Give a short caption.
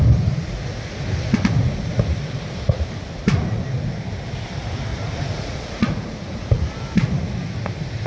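Aerial fireworks shells bursting over the water: sharp bangs at irregular intervals, some in quick pairs, with a low rumble after the bigger ones.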